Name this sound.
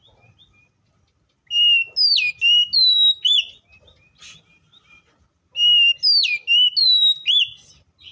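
magpie-robin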